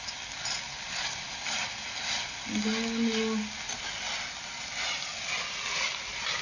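Sliced ivy gourd frying in coconut oil in a stainless steel pan, sizzling steadily while a steel spoon stirs and scrapes through it. Sharp clinks of the spoon against the pan come through, the loudest about half a second in.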